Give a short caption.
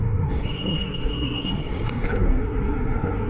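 Istanbul metro train.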